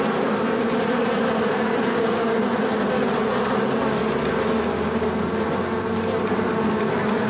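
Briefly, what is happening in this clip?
Many bees buzzing together in a beehive: a steady, dense hum that holds without a break.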